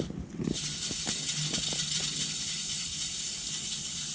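A few light knocks, then a steady high hiss that starts abruptly under a second in and keeps going.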